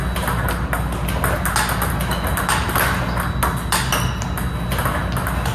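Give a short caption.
Table tennis balls clicking repeatedly off the table and a player's paddle in a fast robot-fed rally, the shots coming at irregular spacing. A steady low hum runs underneath.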